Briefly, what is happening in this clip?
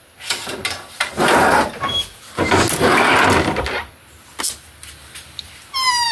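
Rustling and bumping of handling with a door being worked, including a sharp click.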